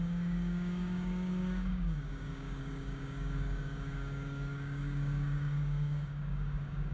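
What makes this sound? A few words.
car engine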